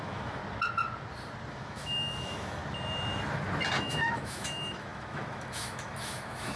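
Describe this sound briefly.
Flatbed lumber delivery truck running during unloading, its reversing alarm beeping steadily in two spells.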